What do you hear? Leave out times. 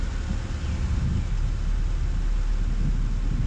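Open-top Moke car on the move: its engine and road noise under a steady, heavy low rumble of wind buffeting the pole-mounted microphone.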